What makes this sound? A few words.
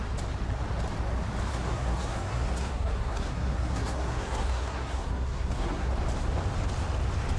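sea waves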